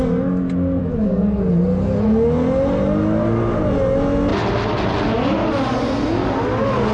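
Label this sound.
race car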